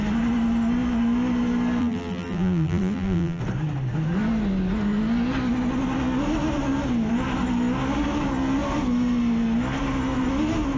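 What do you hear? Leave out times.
Suzuki Hayabusa inline-four motorcycle engine of a rally buggy, heard from inside the cockpit, run hard at high revs along a gravel stage.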